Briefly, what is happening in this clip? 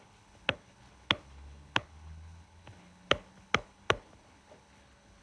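Stylus tip tapping and clicking on a tablet's glass screen during handwriting.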